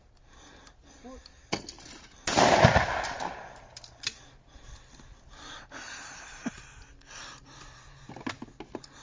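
A shotgun fires at a clay: one loud blast about two seconds in, trailing off over about a second. A couple of sharp cracks sound shortly before and after it.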